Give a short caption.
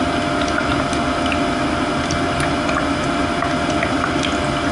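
Scentsy cold-mist diffuser running.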